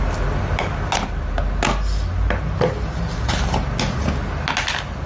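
Spice jars being handled and tapped over a bowl: about a dozen sharp, irregular clicks and taps, some in quick pairs, over a low steady rumble.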